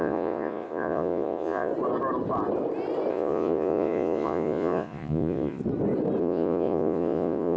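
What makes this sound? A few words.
crowd chatter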